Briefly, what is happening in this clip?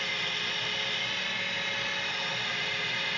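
Cordless drill spinning a Grabit screw extractor bit into the head of a rusted slotted screw, a steady motor whine as the bit grinds through the head and throws metal shavings.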